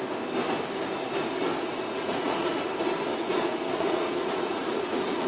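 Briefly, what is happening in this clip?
Hydraulic drive of a high-frequency conveyor-belt welder running with a steady mechanical hum.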